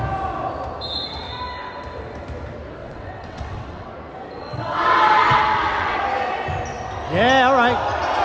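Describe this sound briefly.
Echoing gym ambience during a volleyball match: a volleyball bouncing on the hardwood floor and players and spectators talking.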